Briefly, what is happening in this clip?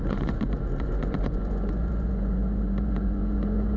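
Racing go-kart engine running hard at speed, its note changing with the throttle around the lap.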